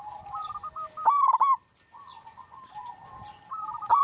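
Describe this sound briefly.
Zebra dove (perkutut) cooing in repeated rolling phrases.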